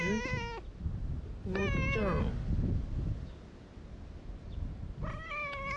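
A white-and-tabby cat meowing three times, each call lasting about a second, the middle one bending down in pitch at its end.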